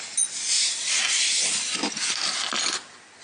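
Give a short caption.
A small Pith sketchbook of thick watercolour paper being handled: its cover and pages rustle and rub as it is opened and closed, with light taps and clicks.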